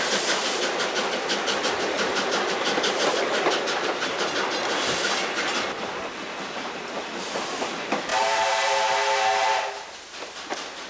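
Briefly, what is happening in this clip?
Ex-South Australian Railways broad-gauge steam locomotive running at speed, a steady hissing rush with rapid beats. Its chime whistle sounds several notes at once.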